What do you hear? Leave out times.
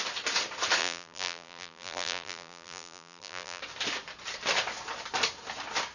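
Padded paper mailing envelope being torn and pulled open by hand.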